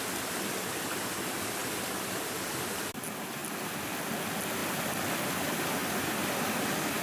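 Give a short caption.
Rocky mountain stream rushing and splashing over stones and a small cascade: a steady wash of water noise.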